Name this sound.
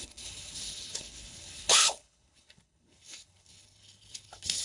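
air ratchet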